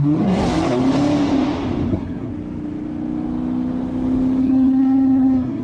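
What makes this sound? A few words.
car engine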